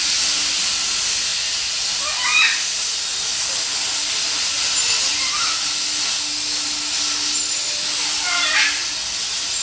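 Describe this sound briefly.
A steady, loud, high sizzling hiss from a chorus of summer cicadas.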